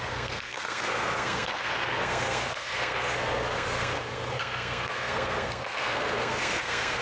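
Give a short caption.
Ice hockey goaltending drill: skate blades scraping the ice as the goalie moves in the crease, with a few sharp knocks of stick or puck, over a steady rink hum.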